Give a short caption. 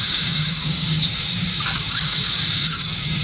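Airbrush hissing steadily as compressed air flows through it during spraying.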